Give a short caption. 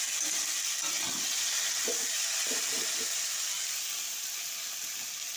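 Thin-cut potato sticks sizzling as they fry in hot oil in a metal pan, stirred with a spatula that gives scattered scrapes and taps against the pan.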